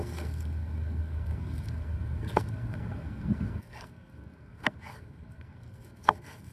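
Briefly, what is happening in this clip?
Chef's knife slicing tomatoes on a plastic cutting board.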